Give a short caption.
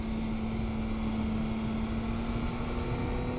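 Yamaha Tracer 9 GT's three-cylinder engine pulling along the open road, its note climbing under acceleration and stepping with gear changes, with wind rushing over the microphone.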